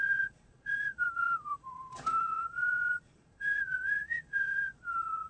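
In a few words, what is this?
whistling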